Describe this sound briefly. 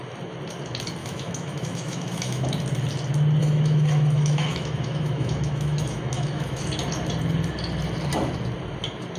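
Hot oil bubbling and crackling in a kadai around deep-fried pastry puffs, with scattered small pops, as the puffs are lifted out with a wire-mesh spider strainer.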